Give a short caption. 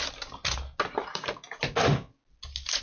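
Foil trading-card packs being handled and pulled out of a cardboard hobby box: a string of light clicks, taps and rustles.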